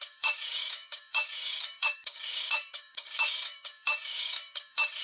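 Rhythmic metallic clinking percussion, about one sharp strike every two-thirds of a second with lighter clicks between, a looping intro beat on a title card.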